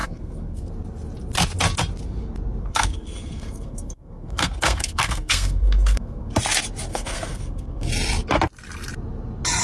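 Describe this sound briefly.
A spoon scraping and clicking against a round aluminium tray as crisp kunafa is scooped from it, in a run of short, sharp scrapes and clicks.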